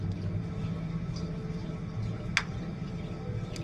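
A single sharp snap about two and a half seconds in, over the steady hum and water noise of a reef aquarium: a tiger pistol shrimp snapping its claw. A fainter click follows near the end.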